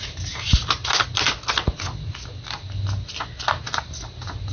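Sheet of one-sided origami paper rustling and crinkling as it is folded in half and the crease pressed with the fingers: soft irregular rustles and small clicks, busiest about one to two seconds in.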